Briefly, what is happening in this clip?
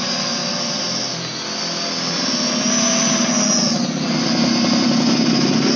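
ZD6 toy quadcopter drone.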